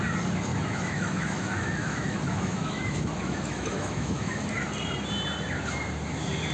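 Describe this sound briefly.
Busy background din of a shop or street, with many short high chirps and a few sharp knocks.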